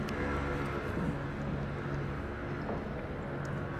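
Steady outdoor urban background noise: an even low hum with a constant drone.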